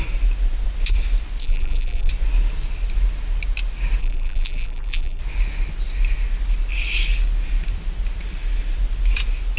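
Scattered sharp clicks and light clinks over a steady low rumble, with a short rustle about seven seconds in.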